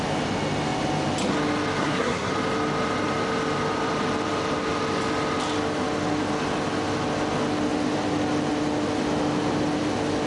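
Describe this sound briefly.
Steady machinery noise in a factory hall.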